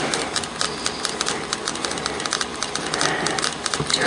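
A homemade putt-putt boat's steam engine running on its own, giving off faint, rapid, uneven clicking.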